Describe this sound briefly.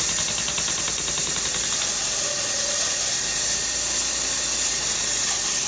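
Cat H75E hydraulic breaker hammer on a Cat 432E backhoe loader pounding concrete in a rapid, steady rattle of blows, with the backhoe's diesel engine running underneath.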